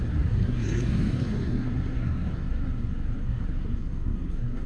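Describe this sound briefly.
Street traffic: motorbike and car engines running and passing close by at low speed, with voices in the background.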